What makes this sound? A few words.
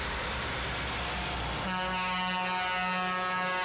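truck horn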